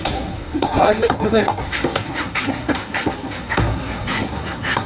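Butcher's knife cutting goat meat on a wooden chopping block, with repeated sharp knocks of the blade against the wood, two of them louder near the end, amid background voices.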